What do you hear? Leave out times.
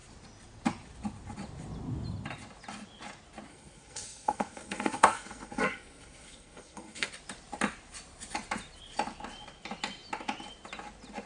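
Scattered small clicks, taps and scrapes of a gloved hand handling parts on a car's metal underbody.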